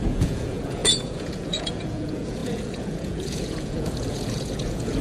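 Boxing arena background: a steady crowd murmur during the bout, with a sharp click that rings briefly about a second in and a smaller click shortly after.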